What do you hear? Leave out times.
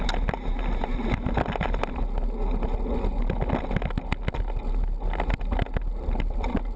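Wind rush and low rumble on a handlebar-mounted GoPro as a mountain bike rolls fast over a dirt trail, with constant small rattles and knocks from the bike over rough ground.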